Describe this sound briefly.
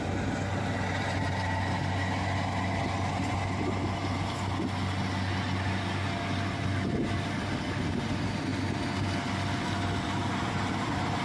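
Kubota rice combine harvester running steadily as it cuts ripe rice: a continuous engine hum with a steady whine from the working machinery above it.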